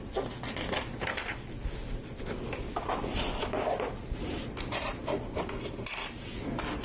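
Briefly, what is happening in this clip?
Hard plastic Lego bricks and plates being handled and pressed together: scattered clicks, taps and scraping, in clusters.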